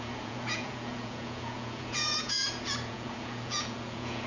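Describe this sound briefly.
Blue jay giving a series of short calls, about seven in all.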